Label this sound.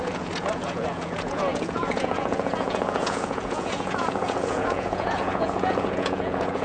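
voices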